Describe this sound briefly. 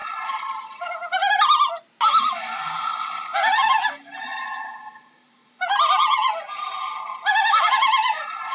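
Common loon calling.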